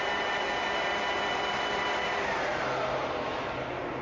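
Graziano 20-inch swing engine lathe running under power with a steady whine from its drive, then falling in pitch from about two and a half seconds in as it slows down.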